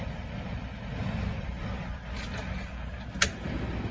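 Police SUV idling at the curb, a steady low rumble, with one sharp click about three and a half seconds in.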